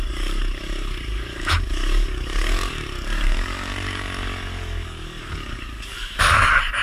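Kawasaki KLX110 pit bike's small single-cylinder engine running at low speed as the bike rolls along, its pitch dipping and rising again about halfway through. Near the end comes a short, loud, noisy burst.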